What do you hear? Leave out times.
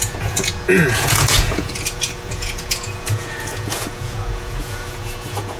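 A sealed cardboard case being turned and set down on a table.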